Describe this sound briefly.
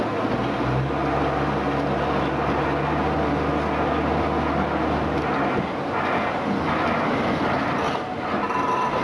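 Botchan Ressha replica locomotive's diesel engine running while the train rolls along tram rails, with wheel and running-gear rattle.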